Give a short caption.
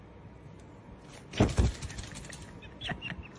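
Paper rustling and crinkling in bursts as a cat paws at it and grabs it, with a few short high squeaks among the rustles.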